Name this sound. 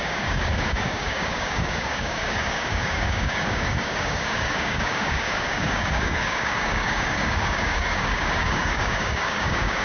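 stream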